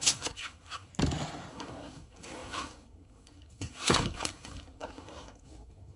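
Black non-woven fabric delivery bag handled on a wooden table: short rustles and a few knocks, the loudest about three and a half seconds in as the bag is set down.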